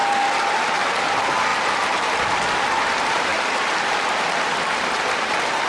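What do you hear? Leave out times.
Arena audience applauding steadily, a dense even patter of many hands clapping, with a faint held tone underneath.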